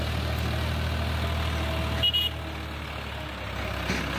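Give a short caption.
Sonalika DI-750 tractor's diesel engine running as it hauls a trailer loaded with sand.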